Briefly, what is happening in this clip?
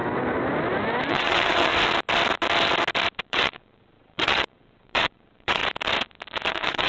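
Loud rushing wind and motor noise picked up by a small camera riding on a flying radio-controlled plane, cutting in and out abruptly in bursts.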